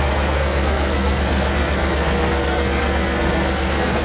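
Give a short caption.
TRA R157 diesel-electric locomotive passing close by at low speed, its engine giving a loud, deep steady drone.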